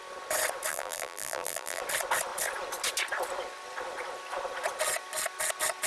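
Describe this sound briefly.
Arc welding on a tie rod end: the arc crackles in short, repeated bursts over a steady hum as it is struck and broken in a run of stitch welds.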